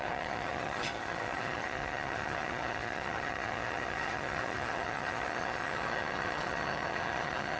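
Compaq ProLiant DL360 G2 1U server running at full power, its cooling fans making a steady whirring noise with several constant whining tones over it. A single sharp click about a second in.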